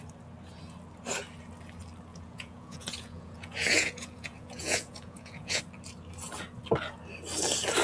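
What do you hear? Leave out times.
Close-miked eating: chewing and wet mouth sounds with many short clicks of a metal spoon on foam food trays, over a steady low hum.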